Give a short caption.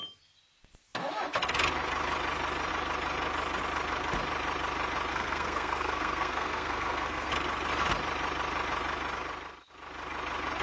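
Tractor engine running steadily.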